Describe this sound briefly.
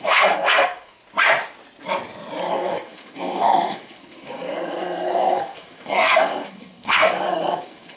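Small dog barking at a toy on the floor.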